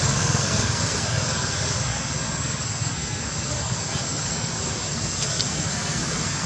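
Steady outdoor background rumble, strongest in the low range, with a faint high steady whine on top and a couple of faint ticks.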